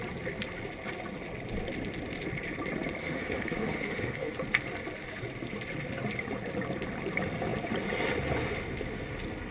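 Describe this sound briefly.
Underwater noise picked up through a GoPro's waterproof housing: a steady muffled rush and gurgle of water that swells and eases slowly.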